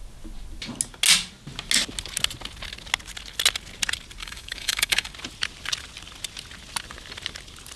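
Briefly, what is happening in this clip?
Scattered small clicks, taps and rustles of hands wiring up switching power supplies: a small screwdriver working on screw terminals and wires being handled.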